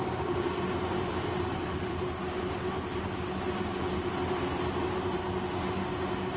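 Siemens S70 light rail car running along the track, heard from inside the passenger cabin: a steady rumble of wheels on rail with a steady hum above it.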